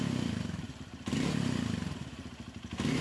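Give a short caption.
Honda CRF150L's single-cylinder four-stroke engine running through its stock muffler with the insides hollowed out, giving a mellow exhaust note.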